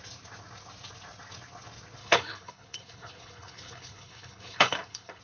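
A metal teaspoon clinks sharply twice, about two and a half seconds apart, while spices are measured out. A faint low hum runs underneath.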